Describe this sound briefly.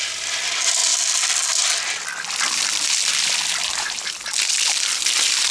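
Water gushing from a hose into large aluminium cooking pots, splashing as they fill.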